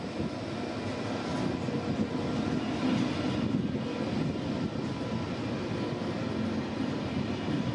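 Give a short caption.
TGV EuroDuplex high-speed trainset running in the station: a steady mechanical rumble with several held whining tones over it, and no sharp events.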